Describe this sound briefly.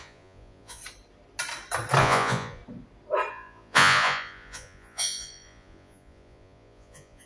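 Kitchen handling noises: a scatter of clicks and knocks.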